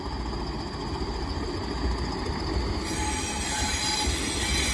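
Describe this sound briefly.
Pair of Class 20 diesel locomotives with English Electric engines approaching and passing while hauling carriages.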